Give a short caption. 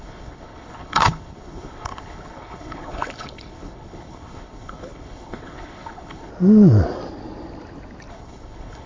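River water running steadily.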